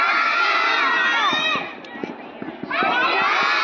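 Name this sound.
children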